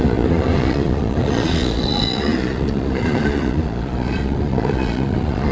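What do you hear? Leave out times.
CSX freight train passing a grade crossing at speed.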